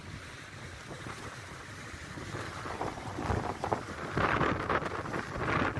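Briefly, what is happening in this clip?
Strong wind buffeting the microphone over heavy storm surf.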